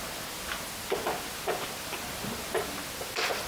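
Wooden chess pieces set down on a board and a chess clock's button pressed during a blitz game: about six short, sharp clicks and knocks, the loudest about a third of half a second in and another just before the end.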